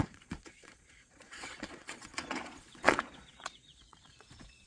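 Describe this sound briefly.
Food packages and a plastic cooler being handled: scattered knocks as things are lifted out and set down.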